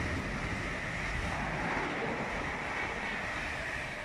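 A Class 90-hauled express of Mark 3 coaches and a driving van trailer running through the station fast, a loud steady rush of wheels on rail and air from the passing carriages.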